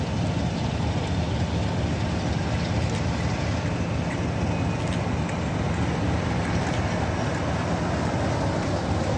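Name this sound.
diesel locomotive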